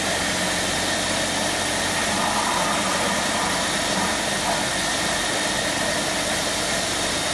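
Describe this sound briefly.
Steady mechanical drone of a running Koppens/CFS coating, breading and frying line: conveyor mesh belts, batter and breading machines and belt fryer, with a constant high tone over the hum. Short clusters of higher sounds come and go a few times.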